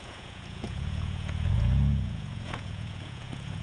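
Mitsubishi Pajero Sport's engine pulling at low speed as the SUV crawls over wet rocks, swelling in a brief rev about two seconds in and then settling back, with a few light knocks.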